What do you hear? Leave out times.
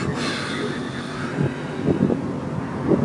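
A motorhome's engine idling steadily.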